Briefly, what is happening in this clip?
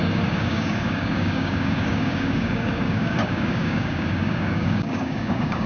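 Hitachi Zaxis 350H excavator's diesel engine running steadily under digging load.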